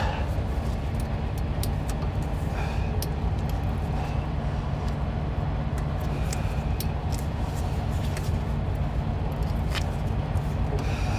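Steady low hum of an idling truck engine, with scattered sharp clicks and light clinks from hands working on the truck's exhaust pipe.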